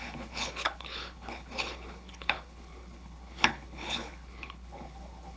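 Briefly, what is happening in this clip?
Kitchen knife slicing and dicing a fresh tomato on a wooden cutting board: irregular sharp taps of the blade on the board, with soft cutting sounds between them.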